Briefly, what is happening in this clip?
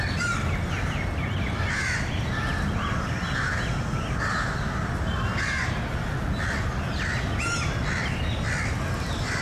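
Crows cawing over and over, many short calls overlapping through the whole stretch, over a steady low background rumble.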